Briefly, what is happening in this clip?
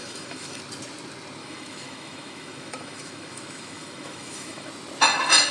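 Vegetables being stir-fried in a pan with a wooden spatula.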